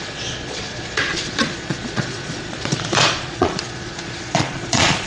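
Scattered knocks and clicks of a plastic blender jar and its lid being handled, with frozen berries inside, about seven in all. The two loudest come about three seconds in and near the end. The blender motor is not running.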